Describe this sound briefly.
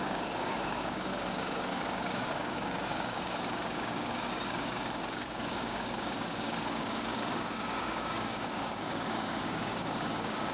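Air ambulance helicopter on the ground with its turbine engine and rotor running: a loud, steady rush of rotor noise with a high turbine whine that slowly falls in pitch.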